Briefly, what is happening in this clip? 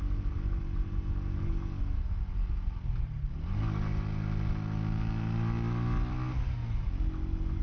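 Honda CG125's single-cylinder four-stroke engine running at speed under a heavy low rumble of wind noise.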